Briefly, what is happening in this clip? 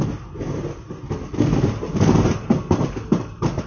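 Passenger train running on the track.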